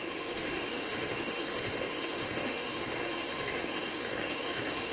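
Electric hand mixer running at a steady speed with a high whine, its twin beaters whirring through thick cake batter in a glass bowl.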